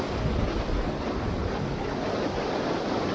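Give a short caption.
Shallow creek water rushing over and between boulders in small rapids: a steady wash of water noise.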